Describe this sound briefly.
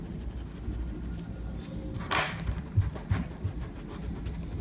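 Oil pastel rubbing and scratching on sketchbook paper in quick, short shading strokes.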